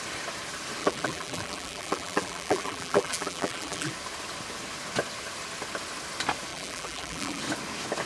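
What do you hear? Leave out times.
Scattered sharp clicks and crackles over a faint steady hiss, from a wood cooking fire burning under a pot and raw meat being worked against a large knife blade by hand.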